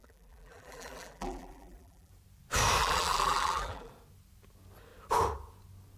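A man breathing heavily, then letting out a long, loud, voiced sigh of exasperation about two and a half seconds in. A short, sharp exhale follows near the end.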